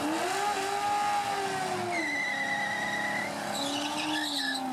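C6 Chevrolet Corvette's V8 revving in a burnout. The engine climbs and holds, then eases off, while the spinning rear tires give a high steady squeal. A second rev near the end brings more short squeals.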